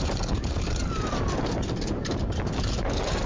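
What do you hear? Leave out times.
Strong wind buffeting the microphone: a continuous loud rumbling rush.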